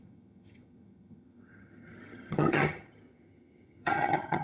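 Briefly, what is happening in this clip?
Pots, pans and glass lids being handled and set down: a few separate knocks and clinks.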